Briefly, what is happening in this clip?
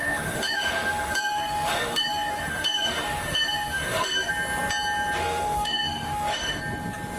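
Steam locomotive passing close by, its bell ringing in steady repeated strokes over the rumble of the train.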